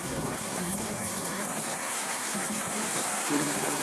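Heavy rain pouring steadily onto leaves, an even dense hiss, with a low rumble underneath that swells briefly near the end.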